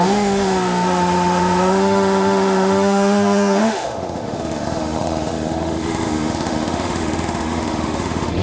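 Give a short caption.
Chainsaw cutting up the branches of a fallen tree, its pitch wavering as it bites into the wood. It runs in bursts and winds down when released after each cut.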